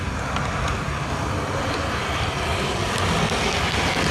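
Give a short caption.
OO gauge model train running past on the layout's track: a continuous rattle of wheels on the rails with many small clicks, growing a little louder as it goes.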